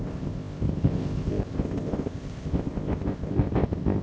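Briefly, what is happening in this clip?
Strong wind buffeting the microphone: a loud, unbroken rumble that rises and falls with the gusts, over choppy sea water.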